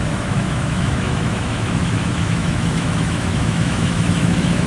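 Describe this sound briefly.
Steady din of idling motorcycle and scooter engines with road traffic, a continuous low engine hum that holds level throughout.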